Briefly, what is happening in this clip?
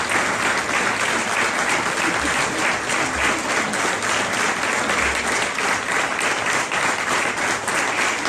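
Audience applauding: many hands clapping together in a dense, steady patter.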